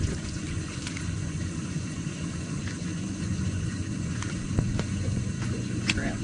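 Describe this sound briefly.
Water lapping and wind rumble around a bass boat on open water.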